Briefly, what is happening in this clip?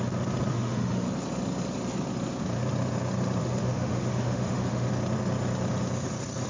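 Motorcycle engines running at a steady cruising speed, a continuous engine drone mixed with wind and road noise.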